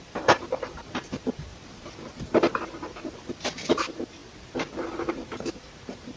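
Scattered light scrapes, clicks and rustles of hands handling an LG LED TV set, irregular and faint.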